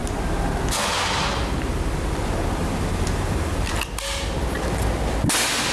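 PCP air rifle fired once about five and a half seconds in, a sharp crack, the loudest sound here, a shot of about 918 fps over the chronograph. A few short clicks of the rifle being handled come just before it, and a separate sharp burst that fades out over a second comes about a second in.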